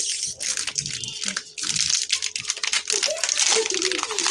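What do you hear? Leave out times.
Plastic wrappers of Cadbury Dairy Milk Silk Bubbly chocolate bars crinkling and tearing as they are handled and opened, a dense run of rapid crackles.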